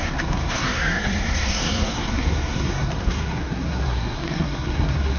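Brushless electric motor of a 1/8-scale VRX-1 RC truggy whining up in pitch as the truggy accelerates away over asphalt, with a hiss over it. A low rumble sits underneath.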